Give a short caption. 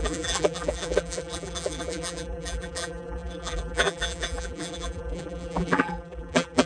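A metal spoon handle poking and scraping through gritty, gravelly potting mix, clicking against the grit and the small pot as the mix is settled around a repotted succulent.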